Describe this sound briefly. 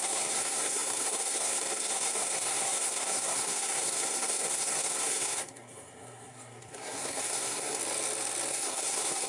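Singer 20U-type industrial zig-zag sewing machine stitching a satin-stitch edge around fabric appliqué, running steadily at speed.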